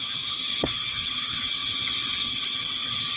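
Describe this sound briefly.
A faint, steady, high-pitched insect chorus in forest.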